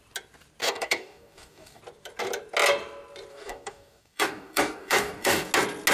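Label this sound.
hammer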